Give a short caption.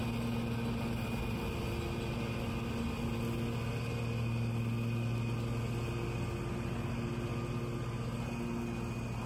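Exmark Turf Tracer 48-inch walk-behind mower's engine running at a steady pitch while mowing, slowly fading as the mower moves away.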